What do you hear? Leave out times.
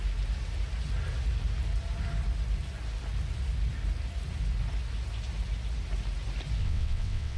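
Steady rain falling.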